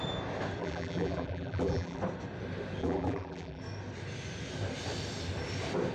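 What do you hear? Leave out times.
Train carriage running along the track, heard from inside: a steady rumble of wheels on rails with irregular clicks and knocks.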